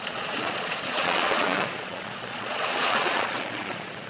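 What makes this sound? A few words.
waves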